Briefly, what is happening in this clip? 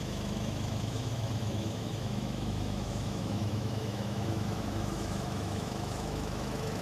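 Small engines of a 12.5 hp Craftsman riding mower and a 13.5 hp Swisher 60-inch pull-behind mower running steadily while mowing long grass.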